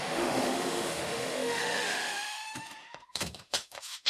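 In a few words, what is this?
car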